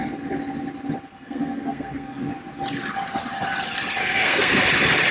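Phrozen Arco 3D printer running, with a steady thin whine over low fan noise. A rushing noise grows louder through the second half.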